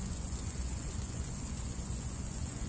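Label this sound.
insects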